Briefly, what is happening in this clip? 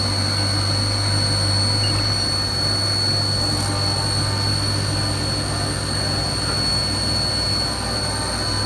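CNC vertical milling machine with its spindle running at speed and the cutter taking a pass across the top of a metal block held in a vise. The machine gives off a steady hum with a constant high whine over it.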